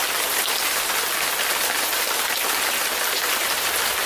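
Recording of steady rain falling: an even hiss with scattered small drop ticks.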